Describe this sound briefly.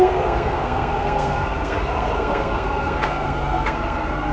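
Dubai Metro train running between stations, heard from inside the car: a steady rumble with the motor tones slowly falling in pitch.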